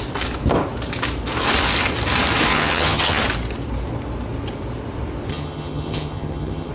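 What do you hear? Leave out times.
Crinkling and rustling of packaging being handled, with scattered light clicks and ticks.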